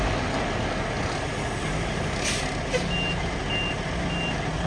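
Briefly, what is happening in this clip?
Heavy diesel truck engine idling with a steady low hum.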